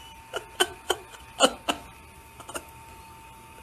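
A handful of short, sharp clicks and taps, about six of them, irregularly spaced within the first three seconds, over a faint steady hum.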